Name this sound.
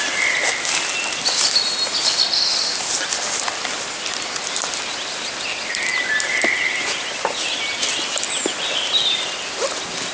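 birds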